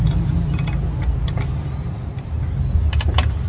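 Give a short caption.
Scattered clicks and taps of hands working the blade guard, arbor lock pin and bolt of a Ryobi miter saw while a new blade is tightened, with a low steady hum beneath.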